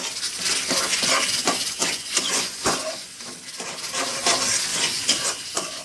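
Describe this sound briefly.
A metal spoon stirring and scraping semolina halwa around a metal karahi, with quick repeated scrapes and clinks against the pan over the sizzle of the ghee it is roasting in.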